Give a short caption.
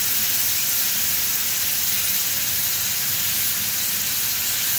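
Steady forest ambience: an even, high-pitched hiss with no distinct calls or knocks, over a faint low rumble.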